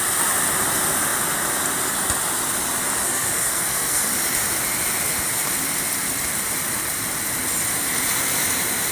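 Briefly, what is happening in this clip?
Small sea waves washing in and lapping over a rocky shore: a steady wash of surf, with a couple of brief sharp clicks.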